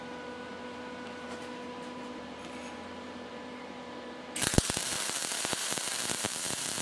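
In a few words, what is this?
MIG welder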